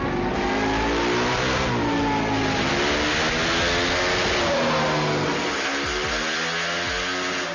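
Bored-up Honda CRF150L single-cylinder four-stroke engine, through an aftermarket Norifumi exhaust, revving hard on a dynamometer during ECU tuning. The revs climb and drop back about three times, the last climb near the end.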